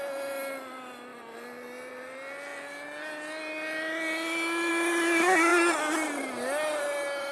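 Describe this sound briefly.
Small two-stroke nitro glow engine (ZX21) of a 1/7-scale RC car revving up and down as it is driven, its high buzzing pitch dropping off and climbing again with each throttle lift and squeeze.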